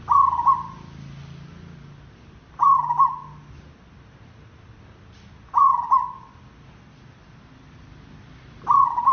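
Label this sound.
zebra dove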